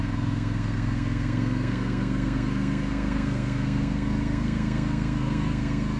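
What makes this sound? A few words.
ATV engine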